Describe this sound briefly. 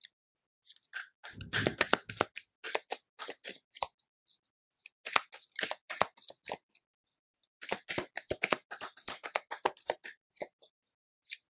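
Tarot deck being shuffled by hand.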